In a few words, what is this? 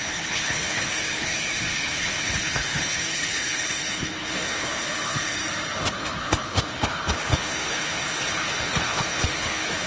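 industrial machinery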